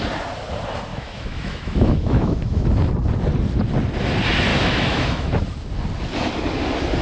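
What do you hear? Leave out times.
Wind buffeting a body-worn camera's microphone as a rider picks up speed down a ski slope.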